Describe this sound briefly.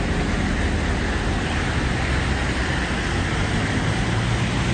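Road traffic on wet roads.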